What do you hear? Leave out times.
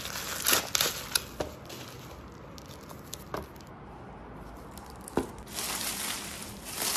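Plastic packaging crinkling and packing tape tearing as taped parcels are unwrapped, with scattered sharp clicks and scrapes of cardboard.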